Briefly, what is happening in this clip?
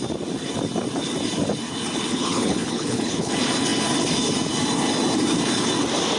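The three Pratt & Whitney Canada PW307A turbofans of a Dassault Falcon 7X business jet running as it taxis: a steady jet rush with a faint high whine over it.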